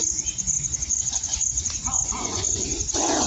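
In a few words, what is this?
snake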